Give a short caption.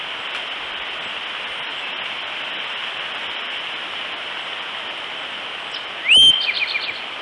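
Outdoor ambience through a trail camera's microphone.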